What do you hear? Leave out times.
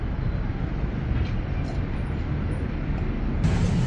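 Busy city street traffic running steadily.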